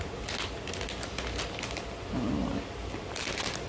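Plastic candy bag crinkling as it is handled and pulled open, in scattered crackles with a denser run of crinkling near the end.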